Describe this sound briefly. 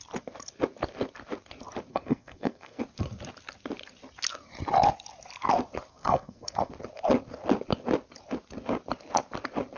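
Close-miked chewing of chalk dipped in wet edible clay paste: a steady run of crunching, crackling bites and wet mouth sounds.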